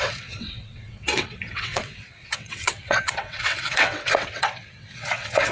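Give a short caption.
Cleaver cutting limes on a round wooden chopping board: a string of irregular sharp knocks as the blade goes through the fruit and strikes the wood.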